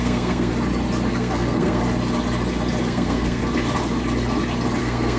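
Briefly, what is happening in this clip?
Reef aquarium's pumps and water flow running steadily: a constant low hum with the sound of moving water over it.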